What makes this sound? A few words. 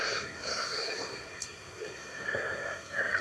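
breathing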